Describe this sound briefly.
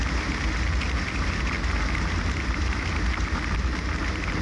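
Car driving along a narrow lane: steady engine and tyre noise on the road surface, with a heavy low rumble and a hiss that do not let up.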